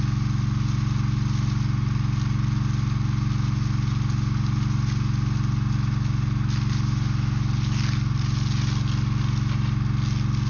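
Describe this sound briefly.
Engine of a firefighting pump rig on a Yanmar C30R crawler carrier running steadily at a constant speed while the pump feeds a fire hose spraying water, with a faint hiss above the engine hum.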